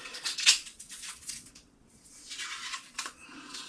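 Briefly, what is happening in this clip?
Protective tape being peeled off a knife, several short rasping tearing pulls with pauses between them.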